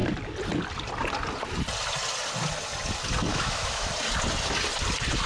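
Wind buffeting the microphone and water lapping against a small boat's hull, with scattered clicks and knocks from handling fishing gear.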